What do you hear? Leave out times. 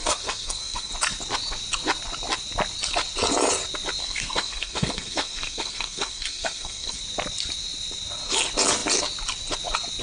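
Close-miked eating by hand.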